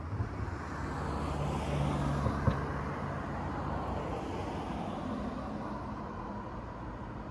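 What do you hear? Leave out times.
Road traffic noise: a continuous hiss of tyres and engines.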